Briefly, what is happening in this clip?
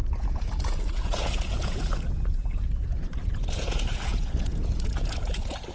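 Water slapping and sloshing against a small fishing boat's hull with a heavy low rumble, while a hooked smallmouth bass is fought close to the boat.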